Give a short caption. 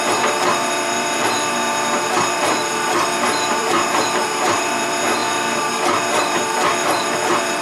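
50-ton hydraulic forging press at work, fitted with fullering dies and drawing out a taper on a hot 4140 tool-steel bar: a steady high-pitched whine from the running press, with frequent irregular sharp clicks over it.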